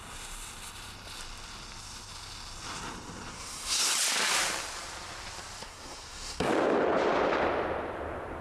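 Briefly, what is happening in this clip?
Two Pyrostar Sky Salute rockets fired one after another. Each lifts off with a short rushing hiss.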